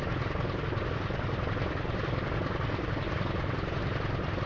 Sound effects > Other mechanisms, engines, machines
250801 194021 PH Ferry boat engine
Ferryboat engine. Recorded between Calapan city and Batangas city (Philippines), in August 2025, with a Zoom H5studio (built-in XY microphones).
ambience, atmosphere, boat, container-ship, diesel, engine, ferry, ferryboat, field-recording, loud, machine, machinery, mechanism, motor, motorboat, noise, noisy, Philippines, seaman, seamen, ship, tanker